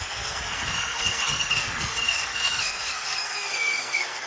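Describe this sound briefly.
Wire wheel brush on an angle grinder running against rusty sheet-steel bulkhead, scrubbing rust and paint off the metal, with a wavering whine over the scratching.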